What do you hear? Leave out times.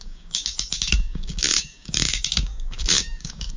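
Hand crimping tool squeezing a connection terminal onto two red wires.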